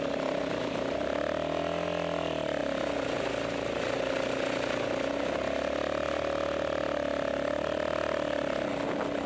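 Yamaha Raptor 350 quad's single-cylinder four-stroke engine running under the rider while riding a muddy trail. The engine note swings briefly about one and a half to two and a half seconds in, then holds fairly steady.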